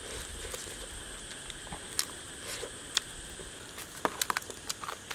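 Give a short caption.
Close-up eating sounds: wet lip smacks and sharp, irregular clicks and crackles as roasted frog is pulled apart with the fingers and chewed. Under them runs a steady high-pitched insect drone.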